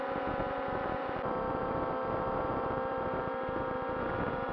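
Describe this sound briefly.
Twin 2212 brushless motors with pusher propellers whining steadily in flight, heard through the plane's onboard camera with a rush of air noise beneath.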